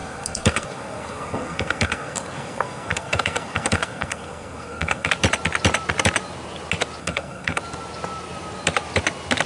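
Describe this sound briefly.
Typing on a computer keyboard: irregular runs of quick key clicks with short pauses between them.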